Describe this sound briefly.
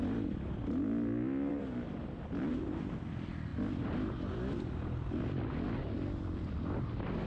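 Four-stroke single-cylinder dirt bike engine under way, revving up and down constantly as the throttle opens and closes. Frequent short knocks and rattles run through it.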